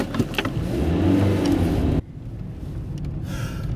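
Car engine revving as it accelerates, heard inside the cabin, cutting off abruptly about two seconds in and leaving a lower, steady road rumble.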